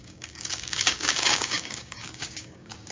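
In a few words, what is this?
card pack wrapper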